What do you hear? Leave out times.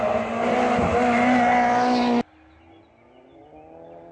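Rally cars driven hard on a special stage, engines at high revs with the pitch dropping and climbing through gear changes.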